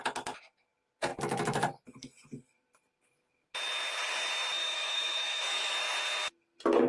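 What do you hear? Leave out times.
Mechanical clicks and two short runs of rapid clicking from a restored tool's parts being worked by hand.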